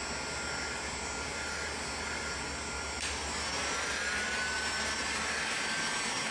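Handheld electric heat gun blowing steadily, its fan motor running with a faint whine. A sharp click about halfway through, after which it runs a little louder with a slowly rising whine.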